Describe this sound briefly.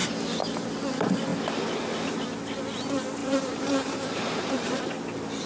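Honeybees buzzing as a steady hum over an opened hive full of comb.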